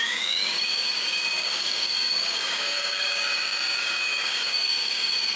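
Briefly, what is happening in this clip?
A steady hiss.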